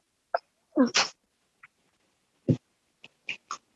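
A recorded voice from a language-learning app says the Arabic word 'nafs' ('same') once, about a second in: a short word ending in a sharp hiss. A few faint clicks and knocks follow.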